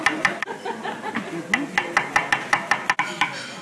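Chef's knife slicing cucumber on a cutting board: quick, even chops about six a second, pausing briefly about half a second in and starting again for another run. A single sharp knock comes just after three seconds.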